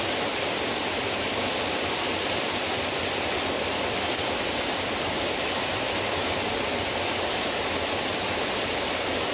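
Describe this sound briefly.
Steady rushing water: an even hiss with no breaks or changes.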